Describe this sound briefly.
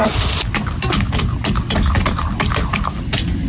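Rhode Island Red hens pecking feed from a galvanized metal feeder pan.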